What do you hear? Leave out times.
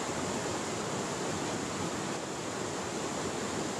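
Forest waterfall and mountain stream rushing steadily over rocks.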